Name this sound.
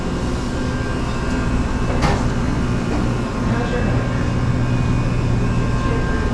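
machine hum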